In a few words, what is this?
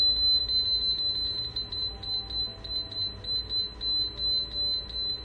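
laser receiver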